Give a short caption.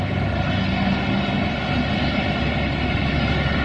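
Freight train with a CFR 060-DA (LDE2100, Sulzer-engined) diesel locomotive working, a steady engine rumble with a high whine laid over it, growing steadily louder as the train approaches. The whine is the whistling this locomotive is known for.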